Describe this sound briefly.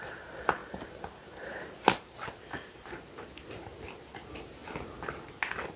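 Tarot cards being shuffled by hand, very faint.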